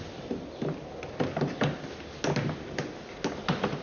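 Plastic windscreen cowl panel being worked into place under the wipers: a string of irregular plastic clicks and knocks as it is pressed and tapped down.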